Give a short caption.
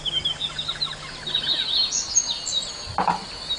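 Outdoor ambience: small birds chirping in repeated short bursts over a steady high insect drone.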